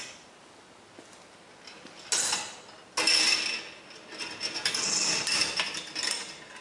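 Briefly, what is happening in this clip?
A ball running through a bent steel-wire marble-run sculpture, rattling and clinking along the wire tracks with sharp metallic clicks as it drops between sections.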